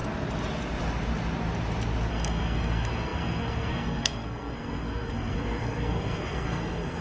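Steady low background rumble with a single sharp click about four seconds in, as a phone's motherboard is handled and fitted into its frame.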